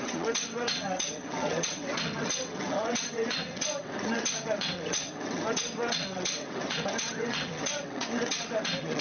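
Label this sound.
hammer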